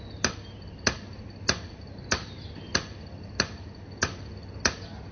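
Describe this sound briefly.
Club hammer striking the top of a metal earthing rod again and again, driving the ground electrode into the soil.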